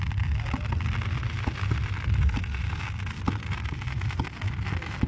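Fireworks display going off: dense crackling with sharp pops and bangs scattered through, over a low rumble.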